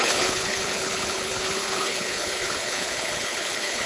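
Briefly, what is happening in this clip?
A few light clicks.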